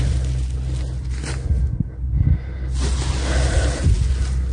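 Straw and garden waste rustling as they are tipped from a wheelbarrow into a trench, with a couple of soft knocks about two seconds in.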